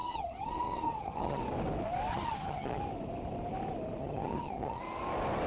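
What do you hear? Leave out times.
FPV racing quadcopter's brushless motors and propellers whining, recorded by the onboard camera, the pitch rising and falling constantly with the throttle over a rush of air.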